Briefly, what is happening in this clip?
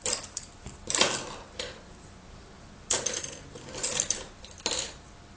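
A series of faint, short clicks and clinks from small hard objects being handled, about seven in all.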